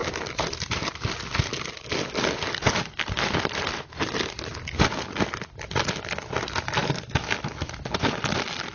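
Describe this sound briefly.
Thin plastic shopping bag and plastic product wrappers crinkling and rustling continuously as they are handled and pulled open by hand.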